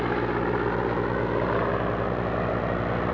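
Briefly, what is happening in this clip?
F-14 Tomcat jet and F6F Hellcat, with its Pratt & Whitney R-2800 radial engine, flying past together in formation: a steady droning roar of jet noise and propeller engine. Its tones sweep down and back up during the pass.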